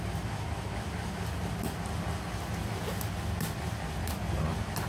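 Sharp clicks of a small metal tool against a laptop keyboard's metal backing plate: three loud ones evenly spaced a little under two seconds apart, then a couple of fainter ticks, over a steady low background noise.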